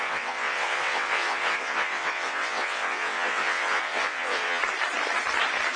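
Audience applauding: dense, steady clapping that holds even throughout.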